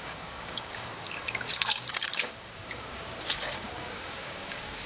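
Engine oil pouring out of the 2014 Ford Mustang V6's oil pan drain hole into a drain container, dribbling and splashing, with a cluster of sharp splashes about two seconds in as the stream gets going.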